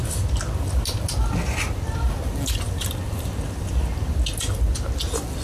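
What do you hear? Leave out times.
Several people chewing and smacking their lips as they eat bamboo-shoot curry with pork: many short, wet mouth clicks at an irregular pace, over a steady low rumble.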